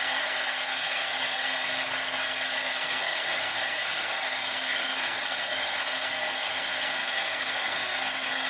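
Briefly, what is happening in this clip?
CNC router spindle running at a steady high whine while its bit carves lettering into a wood panel.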